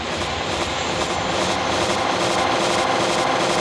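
Jet airliner flying overhead, its engine noise swelling steadily louder.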